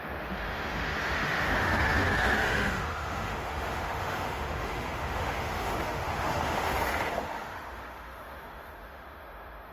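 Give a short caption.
Amtrak Northeast Regional passenger train with Amfleet coaches passing through the station at speed.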